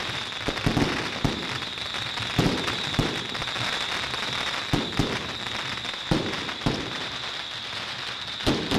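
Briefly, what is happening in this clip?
Strings of firecrackers going off.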